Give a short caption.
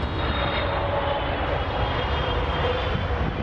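A Qatar Airways Cargo Boeing 777 freighter's GE90 jet engines as it lands.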